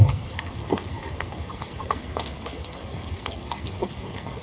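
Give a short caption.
Red fox eating egg from a plate: faint, irregular wet smacking and licking clicks.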